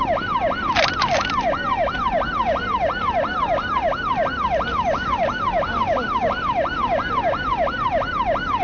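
Emergency-vehicle siren in a fast yelp, its pitch sweeping up and down about three times a second, steady throughout.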